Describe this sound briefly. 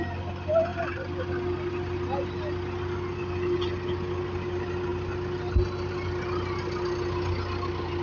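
Farm tractor's diesel engine running steadily as it tows a loaded dirt trolley, holding one steady droning tone.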